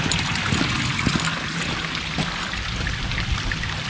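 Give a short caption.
Water trickling and splashing steadily, with scattered short sharp taps throughout.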